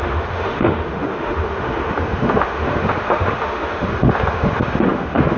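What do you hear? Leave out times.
Fireworks going off: a string of bangs and crackles.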